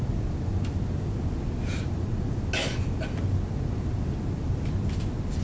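Steady low room hum with a few short, scattered noises; the loudest, about two and a half seconds in, is a single cough.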